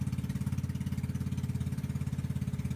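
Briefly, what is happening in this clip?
A small boat's engine running steadily while under way, a loud, even low drone with a fast pulse that does not change.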